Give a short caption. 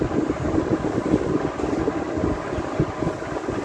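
Steady low rumbling background noise with no voice.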